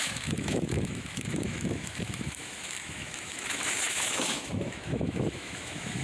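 Plastic mailer packages crinkling and rustling as they are handled, in two spells of irregular bursts.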